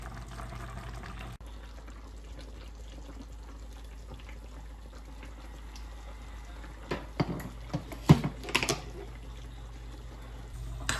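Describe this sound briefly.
Cooking utensils working in pots: a rice paddle scooping cooked rice from a metal pot and a ladle serving curry into a bowl. Scattered sharp knocks and clinks of the utensils against the pots come in small clusters over a steady low hum.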